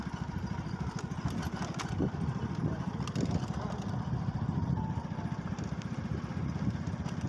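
Motorcycle engine running steadily with a fast, even pulse, heard from on board while riding.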